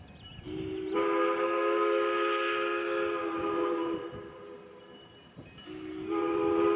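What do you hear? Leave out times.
Train horn, a chord of several notes, sounding the grade-crossing signal: two long blasts, a short one and a final long one.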